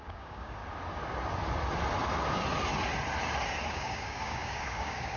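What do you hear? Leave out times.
Amtrak Acela high-speed electric trainset passing at speed.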